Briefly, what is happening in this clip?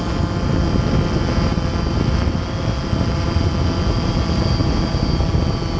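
A camera drone's electric motors and propellers hovering, heard close from the drone's own camera: a continuous hum of several pitched tones over a rushing noise, wavering slightly in pitch.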